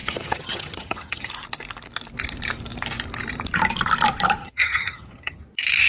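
Light scattered clicks as gummy candies are spooned into a stoneware bowl, then short splashy pours of milk into the bowl about three and a half seconds in and a spoon stirring near the end.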